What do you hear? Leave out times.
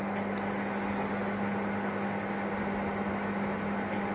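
Steady low electrical or mechanical hum over a faint even hiss of room noise.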